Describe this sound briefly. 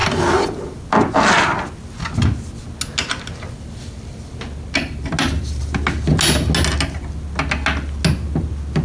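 Metal hand tools and parts of a John Deere section-control meter roller clicking and clinking while the roller's handle is being removed: scattered sharp knocks.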